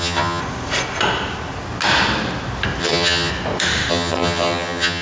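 Stainless steel exhaust header tubes clinking and knocking as they are fitted by hand onto the engine: about a dozen irregular sharp metal taps, the loudest about one and a half seconds in with a brief ring.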